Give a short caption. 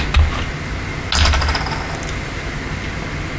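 A few light clicks and knocks, as of small objects being handled close to the microphone.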